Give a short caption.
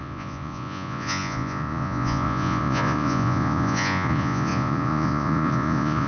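Metal spatula and tongs clinking and scraping on a pellet grill's grates as smoked burgers and bacon are lifted off: a few sharp clicks over a steady rushing noise that slowly grows louder.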